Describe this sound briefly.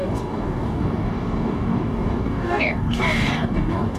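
Steady low rumble of road and engine noise inside a moving car's cabin.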